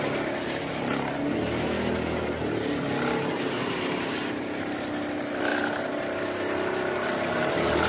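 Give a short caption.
Industrial sewing machines running while stitching mesh vegetable bags: a steady, loud mechanical motor hum that shifts slightly in pitch.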